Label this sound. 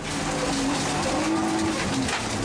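race car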